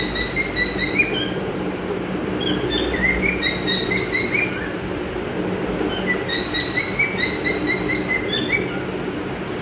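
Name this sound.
cockatiel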